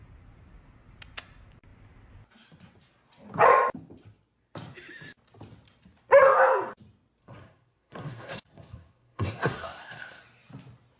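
A dog barking a few times, in separate loud calls, mixed with thuds and knocks.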